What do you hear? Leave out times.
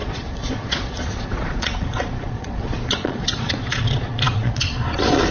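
Metal spoon scraping and clicking against the inside of a braised beef bone as the marrow is dug out.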